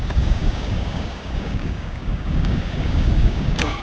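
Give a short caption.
Wind buffeting the microphone: a gusty low rumble that rises and falls throughout.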